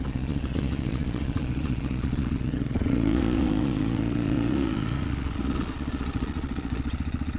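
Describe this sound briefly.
Off-road enduro motorcycle engine revving up and down, with knocks and rattles from the bike over rough ground.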